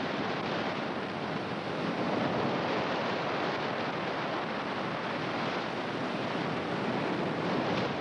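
Heavy surf breaking and churning over rocky ledges: a loud, steady roar of rushing water.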